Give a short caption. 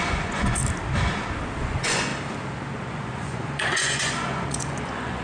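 Metal parts of a brush cutter's blade mount being handled and clinking as the steel blade and its metal flange washer are fitted onto the gearbox shaft.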